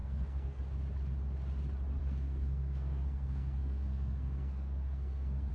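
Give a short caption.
Small motorboat's engine running steadily at low speed, a constant low drone, with wind buffeting the microphone and water washing past.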